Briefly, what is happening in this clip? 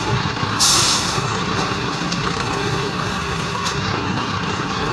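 John Deere 6115M tractor's four-cylinder diesel running steadily.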